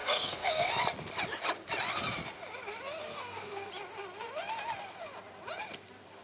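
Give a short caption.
RC crawler truck's drive motor and gears whining, the pitch rising and falling with the throttle, as its tyres crawl and scrabble over rock and dirt.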